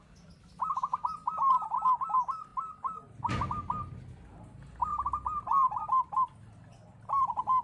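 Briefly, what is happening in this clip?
Zebra dove singing.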